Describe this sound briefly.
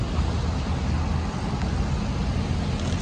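EMD GP38 diesel-electric locomotive, its 16-cylinder two-stroke engine running in a steady low drone as the freight train approaches slowly.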